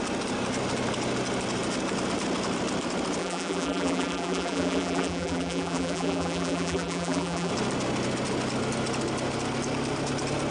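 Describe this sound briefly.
A motor vehicle's engine running at a steady road speed, with road and wind noise.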